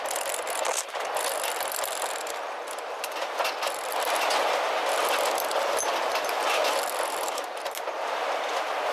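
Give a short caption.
Steel parts being handled and set up on a hydraulic shop press: scattered metal clinks and rattles over a steady hiss.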